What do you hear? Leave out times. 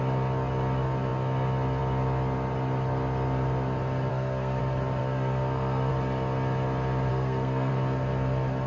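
Wright R-1820 Cyclone nine-cylinder radial engines of a Boeing B-17G Flying Fortress running steadily in flight, a deep, even drone with no change in pitch.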